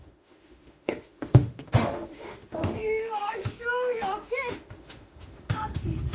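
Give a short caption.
Children's voices talking and calling out, broken by a few sharp knocks.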